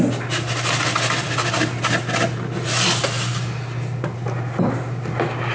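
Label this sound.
salt canister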